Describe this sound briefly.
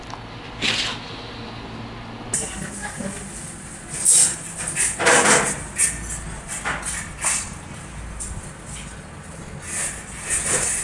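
Scattered knocks and light clatter of household activity.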